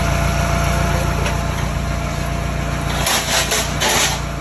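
Steady low drone of an idling engine. A few short noisy handling sounds come about three to four seconds in.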